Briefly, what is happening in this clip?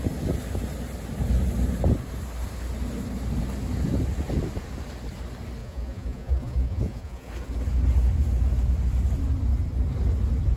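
Wind on the microphone over the low, steady rumble of the Garinko-go III icebreaker moving through drift ice, with a few short knocks and cracks of ice breaking and striking the hull.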